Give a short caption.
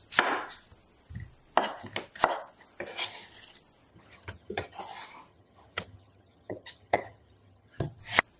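Knife chopping Korean radish into chunks on a wooden cutting board.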